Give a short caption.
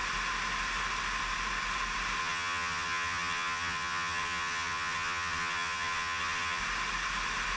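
Steady rush of airflow over a camera mounted on the wing of a light aircraft in flight, with a low engine drone beneath, unchanging throughout.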